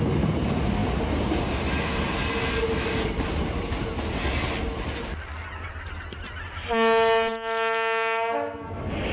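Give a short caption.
Korail passenger train running past with a steady rumble of wheels on the rails.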